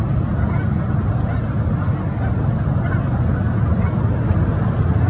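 Geese honking over a steady low rumble, with two faint clicks.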